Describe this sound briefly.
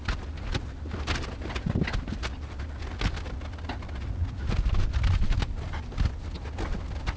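Irregular knocks, thumps and clatter of building work as wood-fibre insulation boards are fitted to timber wall framing. The sounds come in quick clusters separated by quieter gaps.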